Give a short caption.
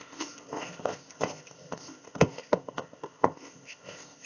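Screws being fitted into the stacked aluminum plates on a snowmobile carburetor and turned with a screwdriver: scattered light metal clicks and taps, with a few sharper knocks.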